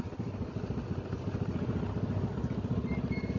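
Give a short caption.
Motorcycle engine running steadily under way on a dirt track.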